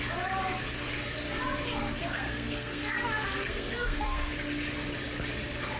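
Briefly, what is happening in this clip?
Steady low hum and running water of a reef aquarium's circulation pumps.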